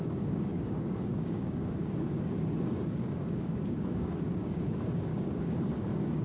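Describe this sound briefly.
Steady, loud airliner cabin rumble from a seat over the wing: jet engines and rolling noise as the plane moves along the ground.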